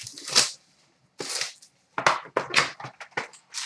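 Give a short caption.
A sealed trading-card box being handled and torn open: cardboard and plastic wrapping tearing and crinkling in irregular bursts, with light knocks of boxes and cards set down.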